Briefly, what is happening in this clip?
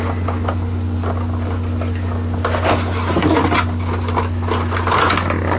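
Action-figure window box and its plastic tray being handled: scattered rustling, scraping and light clicks.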